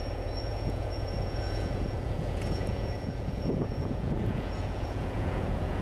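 Nohab MY-class GM diesel-electric locomotive running as it rolls slowly past at the head of wagons, with a deep steady engine drone and wheels rumbling on the track. A faint high wheel squeal comes in now and then.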